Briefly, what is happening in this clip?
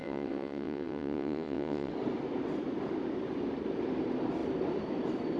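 R142A subway train pulling out and running past: a steady rumble of wheels on rail.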